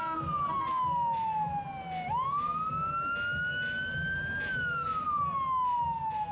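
A siren wailing, its pitch sliding slowly down, then up, then down again, and starting to rise once more near the end. Low vehicle rumble runs underneath.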